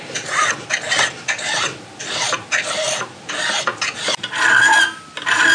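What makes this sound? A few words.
file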